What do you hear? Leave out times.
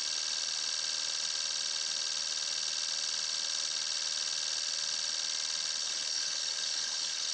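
A set of four Nismo 555cc fuel injectors firing together on a flow-test bench, spraying into graduated cylinders. It makes a steady, high-pitched hiss that does not change.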